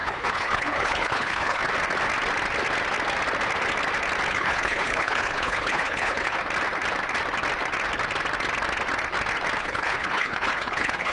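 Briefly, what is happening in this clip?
Audience applauding.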